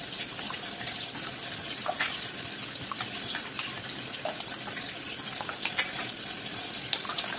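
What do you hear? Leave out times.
A metal spoon stirring and lifting thin, runny batter in a stainless steel bowl. It starts with a few scattered taps of the spoon on the bowl.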